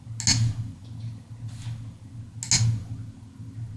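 Two faint computer mouse clicks, about two seconds apart, over a low steady hum; each click has a softer second tick just after it, the press and release of the button.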